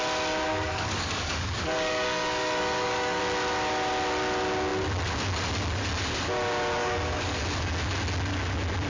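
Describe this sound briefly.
Horn of a BNSF GE Dash 9-44CW diesel locomotive sounding a chord in a series of long blasts.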